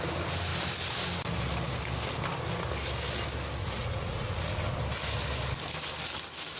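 Rustling and crackling of dry straw mulch and leafy vines as jicama roots are pulled out of the soil by hand, over a steady low hum that cuts off about five and a half seconds in.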